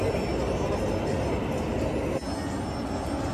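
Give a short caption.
Steady, loud mechanical rumble.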